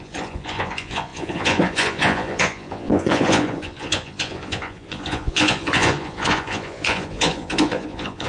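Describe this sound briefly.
Irregular clicks, knocks and rattles of a Phillips screwdriver working at screws and the blue plastic expansion-card retention bracket inside a computer's steel tower case.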